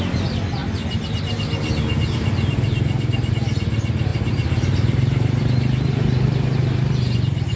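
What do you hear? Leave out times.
Many caged songbirds chirping and trilling at once in fast repeated runs of short high notes, over a low steady rumble.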